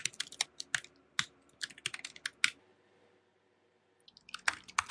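Typing on a computer keyboard: quick, uneven key clicks for nearly three seconds, a pause, then a short burst of louder keystrokes near the end.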